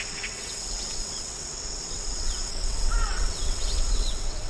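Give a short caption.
Outdoor garden ambience: insects trilling steadily, with short pulsed chirps now and then and a few brief bird calls over a low rumble.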